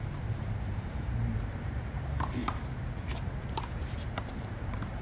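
Steady low city traffic rumble, with several short sharp taps and scuffs from the players on the court in the second half.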